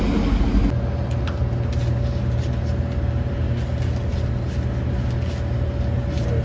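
A steady low hum of store background machinery, with a faint steady whine and a few soft ticks. It follows a brief stretch of louder outdoor traffic-like rumble that cuts off about half a second in.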